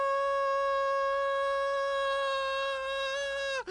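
A steady, high-pitched test-card tone with overtones, held without a break; it wavers slightly toward the end.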